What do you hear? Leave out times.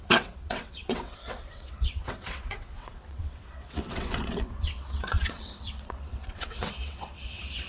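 Knocks, scrapes and crackles of embers being raked and wooden logs laid on glowing charcoal in a steel brazier.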